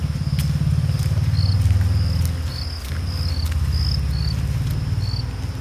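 Short high chirps repeating every half second or so, typical of an insect, over a steady low rumble that is the loudest sound.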